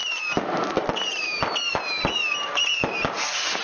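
Fireworks going off in quick succession: a string of whistling shots, each a short whistle dipping slightly in pitch, one longer falling whistle through the middle, over a run of sharp bangs and crackles.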